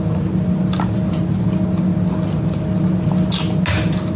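Close mouth sounds of a person chewing a mouthful of chicken vegetable soup, wet and squishy, with small clicks. A single sharp click about four seconds in is the loudest sound.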